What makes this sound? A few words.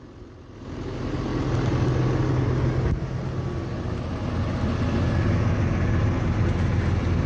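tractor engine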